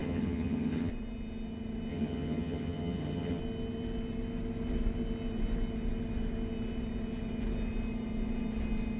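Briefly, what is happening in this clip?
MAN Lion's City G NG313 CNG articulated bus heard from inside: the natural-gas engine and Voith automatic drivetrain run at one steady pitch under a thin, high whine.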